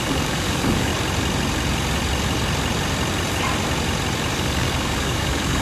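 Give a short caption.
Steady low rumble of an idling car engine.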